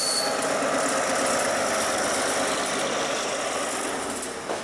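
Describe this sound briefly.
Sri Lanka Railways diesel power set rolling past close by on curved track: a steady rumble of wheels on rail with clicking over the rail joints, and high wheel squeal coming and going several times.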